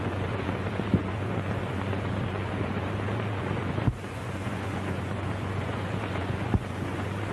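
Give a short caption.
Steady crowd noise of a packed football stadium, heard through an old, worn recording as an even roar with a low hum underneath.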